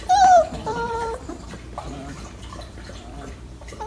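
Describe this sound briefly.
Litter of four-week-old Weimaraner puppies whimpering and squeaking.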